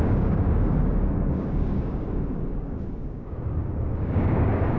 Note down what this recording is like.
This viaduct is one of the more important road equipment in all Belgium. It's an enormous metallic viaduct on an highway crossing the Mass / Meuse river. All internal structure is hollowed. This recording is made inside the box girder bridge, which is here in steel and not concrete. Trucks make enormous explosions, smashing joint with high velocity and high burden. Infrasounds are gigantic and make effects on the human body, it's sometimes difficult to sustain. It was very hard to record as everything terribly vibrate and drowned into infrasound strong waves, but an accomplishment. Flavien Gillié adviced me about this kind of recording, in a smaller structure, and thanks to him. It was a dream to record this mythical box girder.